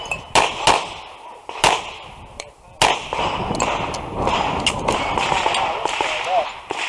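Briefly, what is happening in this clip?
Semi-automatic pistol fired rapidly, dozens of shots in quick pairs, in three strings separated by stretches of scuffing noise as the shooter moves between positions during a timed course of fire.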